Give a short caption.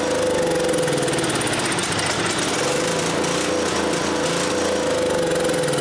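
Riding mower's single-cylinder flathead engine firing up at once and running steadily on sprayed starting fluid.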